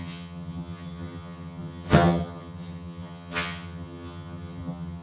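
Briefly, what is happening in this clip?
Darts striking a Winmau Blade 6 bristle dartboard.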